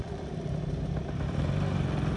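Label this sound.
quad bike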